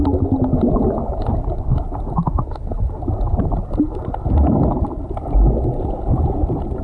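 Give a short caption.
Muffled underwater water noise from a camera held beneath the sea surface: continuous low sloshing and gurgling of moving water that swells and falls irregularly.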